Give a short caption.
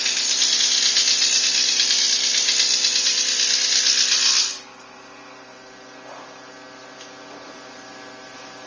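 Hitachi A 1500A combination woodworking machine running, its motor and cutterhead giving a steady hum.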